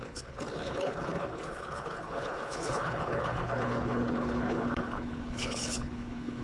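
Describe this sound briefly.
Redcat Ascent RC rock crawler climbing boulders: faint scraping and clicking of its tires and chassis on rock.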